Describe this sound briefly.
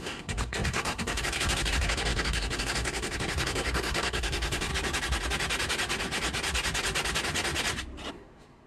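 Medium-grit sandpaper rubbed by hand over a painted canvas, sanding down raised blobs of dried acrylic paint.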